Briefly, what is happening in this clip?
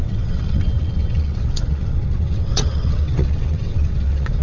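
Low, steady rumble of a Jeep SUV's engine idling, heard from inside the cabin, with a couple of faint clicks.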